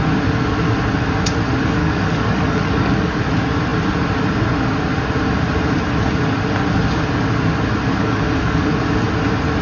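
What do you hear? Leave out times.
A steady mechanical hum in the background, with a few faint taps of a kitchen knife against a plastic cutting board as boiled liver is sliced.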